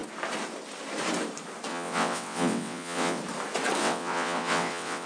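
Footsteps on the stony floor of a rock tunnel, faint and irregular.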